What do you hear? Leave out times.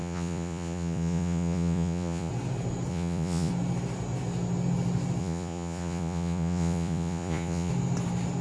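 Steady low hum of commercial kitchen machinery, with a slow, regular throb.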